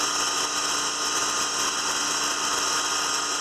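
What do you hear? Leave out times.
TimberKing 2000 band sawmill running steadily, its engine driving the band blade as the saw head travels along the track.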